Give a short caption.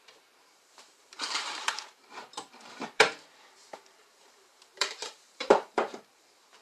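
A kitchen cupboard opened and dishes rummaged through while a measuring cup is fetched.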